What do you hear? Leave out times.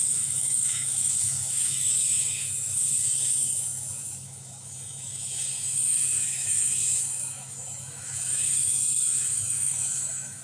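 CO2 laser head cutting thin wood sheet: a high hiss of air blowing from the cutting nozzle that swells and fades as the head traces the pattern, over a low steady hum from the machine.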